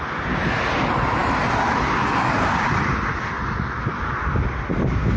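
A car passing on a highway, its tyre and engine noise swelling to a peak about two and a half seconds in and then fading away.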